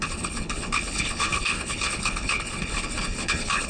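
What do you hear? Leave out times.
Wire balloon whisk beating curd in a stainless steel bowl.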